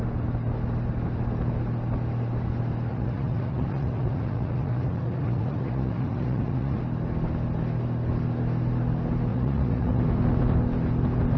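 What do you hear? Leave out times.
Outboard motor driving a boat, with water rushing past the hull.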